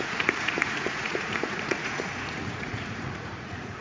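Audience applauding, the clapping thinning and fading away toward the end.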